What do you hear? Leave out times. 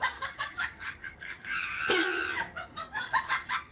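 People laughing in quick, short, repeated bursts.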